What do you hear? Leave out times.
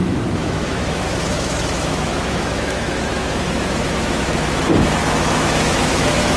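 Isuzu Giga heavy truck's diesel engine idling steadily.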